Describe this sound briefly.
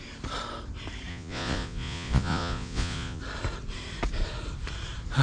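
A hiker's heavy breathing close to the microphone, quick regular breaths from the effort of climbing a steep mountain trail, with a couple of sharp clicks.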